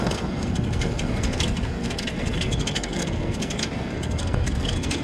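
A Yulu shared bike being ridden along a paved path: a steady low rumble with a constant run of small rattles and clicks from the bike and its front wire basket.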